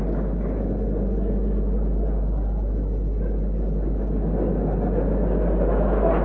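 Crowd noise of an audience in a hall, a steady murmur without clear words, over a constant low mains hum from an old recording.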